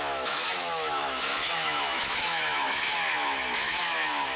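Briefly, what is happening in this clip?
OSSA 250 Monocasco racing motorcycle's single-cylinder two-stroke engine running and being blipped over and over.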